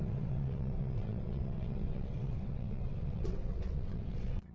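Loud, steady low rumble of a moving vehicle, with a few faint clicks about three and a half seconds in. It cuts off abruptly near the end.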